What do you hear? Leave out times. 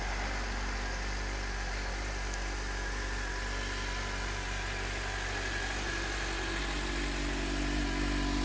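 2021 Suzuki GSX-S750's inline-four engine idling steadily through its stock exhaust. The pitch stays constant throughout.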